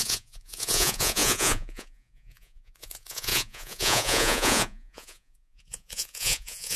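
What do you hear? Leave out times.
Red Velcro (hook-and-loop) circles being peeled one by one off a Velcro-covered board.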